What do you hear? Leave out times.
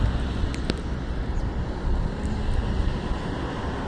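Wind rumbling on the microphone over vehicle road noise, swelling and fading several times.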